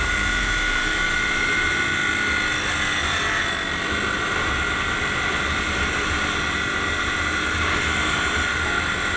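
Dirt bike engine running at a steady speed while riding a dirt trail, holding an even note, with wind rumbling on the onboard camera's microphone.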